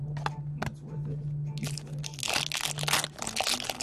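A few light clicks of cards being handled, then from about two seconds in the foil wrapper of a trading-card pack crinkling and tearing as it is opened.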